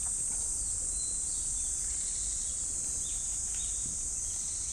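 Steady, high-pitched chorus of insects, with a few faint bird chirps here and there and a low rumble beneath.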